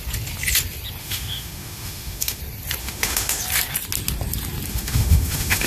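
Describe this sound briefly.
Green palm leaves being torn and stripped by hand with a knife: a series of short crisp rips and crackles with leaf rustling.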